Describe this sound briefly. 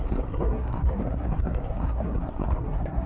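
Steady low drone of a car cruising at highway speed, heard from inside the cabin: engine hum and tyre and road noise at an even level.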